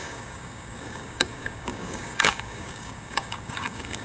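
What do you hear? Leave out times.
Savage Model 42 break-action combo gun being loaded and closed: a few small metallic clicks.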